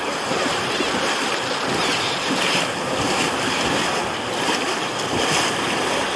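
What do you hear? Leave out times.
A horse wading through a shallow river, its legs splashing and churning the water in a steady rush of noise, with a few louder splashes along the way.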